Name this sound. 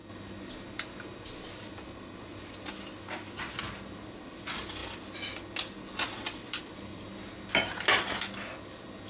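pie crust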